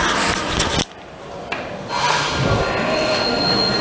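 A sharp click about a second in, then an Otis Gen2 elevator's doors sliding open, with a thin steady whine.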